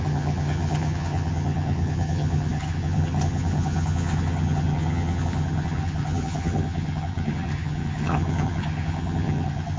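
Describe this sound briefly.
A gas chainsaw revving up and down over and over, its pitch rising and falling, above a farm tractor's engine running steadily.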